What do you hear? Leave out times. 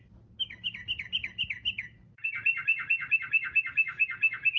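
Yellow-vented bulbul calls.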